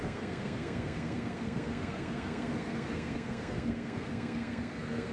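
Passenger train running through a tunnel: a loud, steady rumble of wheels on rail with a steady hum running under it.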